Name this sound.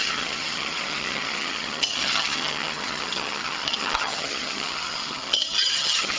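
frying food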